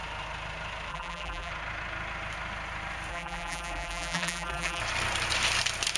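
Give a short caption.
A tractor engine runs steadily, with scattered snaps and cracks of wood.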